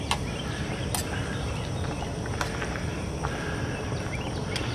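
A few light clinks of a metal spoon stirring egg into ramen in a steel canteen cup on a canister camp stove, over a steady low hiss and faint chirping.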